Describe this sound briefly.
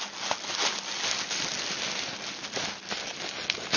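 Plastic bubble wrap crinkling as it is handled and squeezed, with many small sharp pops of bubbles bursting.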